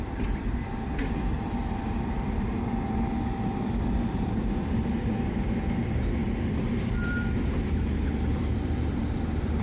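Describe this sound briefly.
The Ghan's passenger carriages rolling past on the rails as the train pulls out, a steady low rumble of wheels on track.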